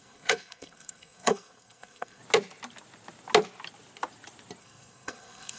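Large camp knife with a 13-inch ATS-34 steel blade chopping into a log, which the knifemaker thinks is pine: four sharp chops about a second apart, the last about three and a half seconds in.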